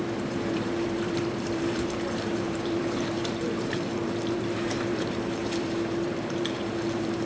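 Hands stirring and sloshing calf milk replacer in warm water inside a metal mixing tank, over a steady machine hum.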